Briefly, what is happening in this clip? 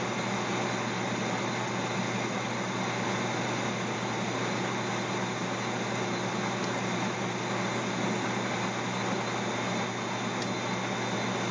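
Metal lathe running with a steady hum while a cutting tool turns down a bolt head, throwing off chips.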